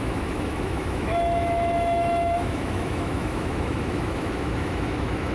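Train horn sounding a single steady note for just over a second, about a second in, over a constant low rumble.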